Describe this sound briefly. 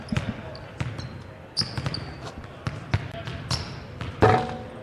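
Basketballs bouncing on a hardwood gym floor during warm-ups: irregular thuds from several balls, with short high squeaks of sneakers and a murmur of voices in the large hall.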